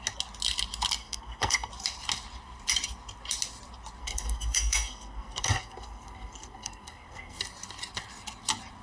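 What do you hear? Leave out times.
Irregular sharp clicks and knocks of laptop cooling-fan assemblies being handled and pressed into place in a laptop chassis, with a faint steady hum underneath.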